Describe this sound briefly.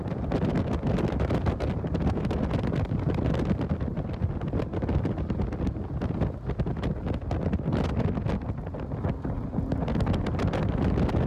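2014 Porsche 981 Cayman S's flat-six engine driven hard on a race track, heard from inside the cabin under heavy wind and road noise, at speeds between about 60 and 110 mph.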